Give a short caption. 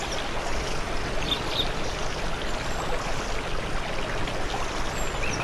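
Steady rush of flowing water with small birds chirping and trilling over it.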